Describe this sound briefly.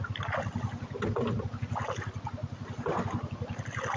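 Small fishing boat's motor running steadily with a fast, even low pulse while trolling.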